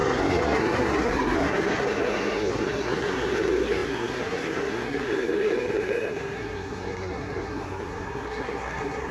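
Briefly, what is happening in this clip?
Two Massey Ferguson diesel tractors, a 385 and a 360, running hard under heavy load: the 385 is towing the 360 and its fully loaded trolley out of the mud on a chain.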